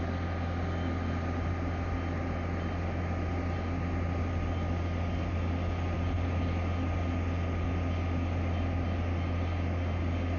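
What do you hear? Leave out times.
Self-propelled modular transporter's engine running steadily under load as it carries a yacht hull: a low drone with a few constant higher tones.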